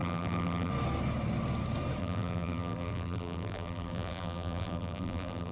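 Rear-loading garbage truck's diesel engine running steadily, with a steady high whine over it and a short burst of hiss and clatter about four seconds in.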